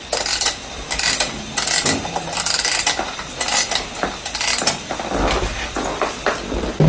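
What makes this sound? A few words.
alarm clock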